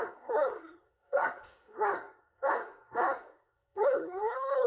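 Great Dane puppy barking at a cat: six short barks, about two a second, then a longer wavering call near the end.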